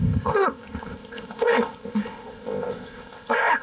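Domestic fowl calling: three short, loud honking calls, the last the loudest.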